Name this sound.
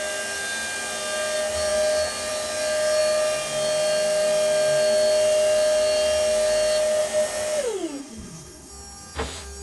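electric motor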